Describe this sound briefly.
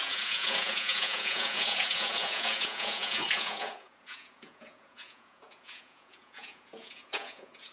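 Kitchen tap running in bursts, turned on and off.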